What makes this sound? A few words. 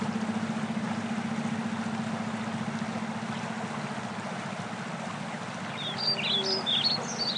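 river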